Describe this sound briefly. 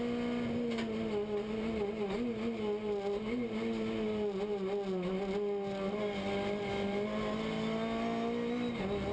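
Renault Clio Cup race car's engine heard from inside the cabin, running hard at high revs.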